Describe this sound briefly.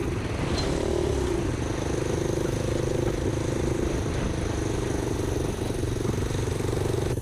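A few light clicks.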